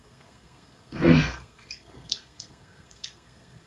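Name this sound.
person sighing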